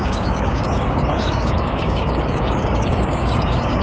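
Steady, even outdoor background noise with a low rumble and no distinct events.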